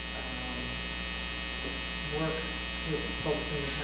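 Steady electrical mains hum. About halfway through and again near the end, a couple of faint, short murmurs of a voice sound over it.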